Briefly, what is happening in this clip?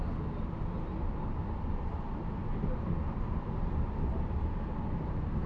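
Steady running noise inside a Badner Bahn (Wiener Lokalbahnen) light-rail car moving along the line: wheels rolling on the rails with a constant rumble and a faint steady hum.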